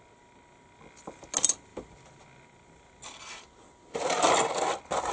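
Hard plastic model-kit parts and sprue clattering and scraping as they are handled and set down on a cutting mat: one sharp click a little under one and a half seconds in, then louder rattling and scraping for the last second and a half.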